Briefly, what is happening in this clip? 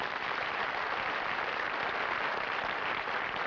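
Studio audience applauding steadily, opening with two sharp thumps.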